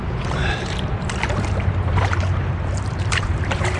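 Kayak paddling: water splashing and dripping in short irregular strokes from the paddle, over a steady low rumble.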